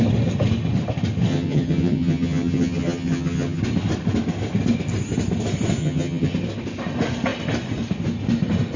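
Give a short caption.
Passenger train running at speed, heard from an open coach door: steady rumble with rapid wheel clatter over the rails.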